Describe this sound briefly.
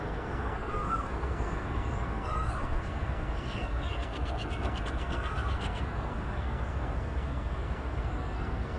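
Open-field dawn ambience.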